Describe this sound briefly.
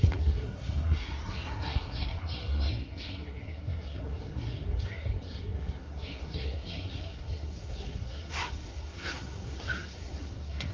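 A kitten meowing.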